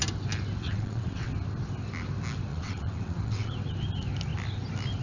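A small catfish held in the hand giving a string of short, irregular creaky squeaks and clicks, made by grinding its pectoral spines, over a steady low hum.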